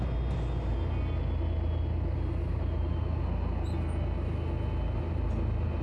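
Pilot boat's engines running steadily while holding the boat against a ship's hull, a loud low hum with water noise; the engine note shifts slightly about half a second in.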